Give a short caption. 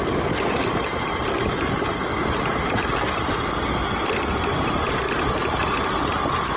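Wind buffeting a phone microphone while riding along a road.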